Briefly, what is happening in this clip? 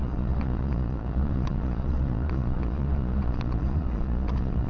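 Steady low rumble of engine and road noise inside a vehicle's cab while cruising on a motorway.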